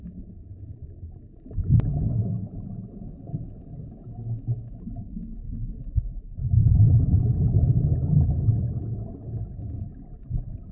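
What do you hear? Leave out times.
Muffled underwater sound from a scuba dive.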